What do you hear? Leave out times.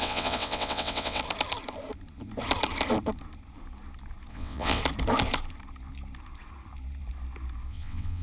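Underwater sound picked up through a camera's waterproof housing: a steady low rush of water with gurgling and crackling bubbles, broken by several short, loud swishes as the diver moves and hauls on a taut speargun line.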